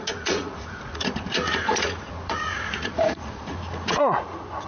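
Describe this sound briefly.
Pliers working at the cotter pin in a John Deere 2720 tractor's seat hinge.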